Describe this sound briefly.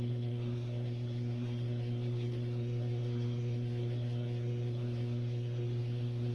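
1962 RCA Whirlpool LJA70 washing machine running, its motor giving a steady, even hum.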